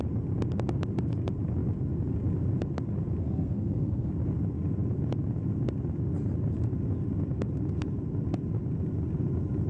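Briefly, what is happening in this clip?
Boeing 777-200's jet engines and airframe heard from inside the cabin as a loud, steady rumble during the takeoff roll.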